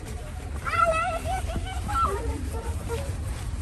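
Children's voices calling out briefly a couple of times, softer than the nearby talk, over a steady low background rumble.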